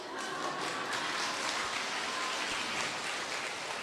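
Audience applause in a hall: many hands clapping at once. It begins abruptly and holds steady.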